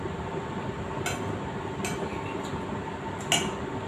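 Metal spoon clinking against a plate three times while eating, the loudest clink near the end.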